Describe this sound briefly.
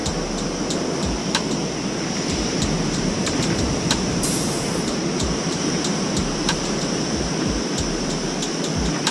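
Ocean surf breaking and washing over a cobblestone beach, with wind buffeting the microphone.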